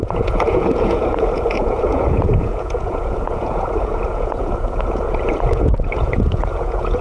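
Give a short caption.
Muffled underwater sound picked up through a camera's steel waterproof case: a steady dull rush of water with gurgling, many small clicks and frequent low knocks.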